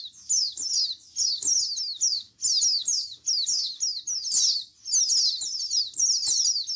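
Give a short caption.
A crowd of caged white-eyes (pleci) chirping and trilling all at once in a dense, high-pitched chorus with frequent small clicks. This is the massed 'ombyokan' chorus that keepers play to prompt pleci to sing.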